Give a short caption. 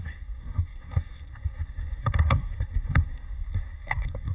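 Irregular knocking, clinking and rubbing of caving gear on a tyrolean traverse line (rope, cable, carabiners and pulley) as the caver hauls himself along hand over hand. The camera on his helmet picks it up close.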